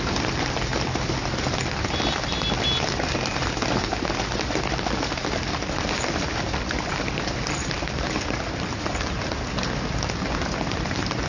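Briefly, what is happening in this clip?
Steady rain falling on potted plants and a wet concrete terrace floor: an even hiss dotted with many small drop taps.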